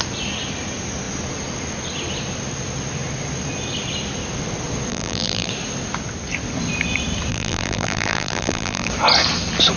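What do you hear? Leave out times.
Steady high-pitched insect drone of the summer woods.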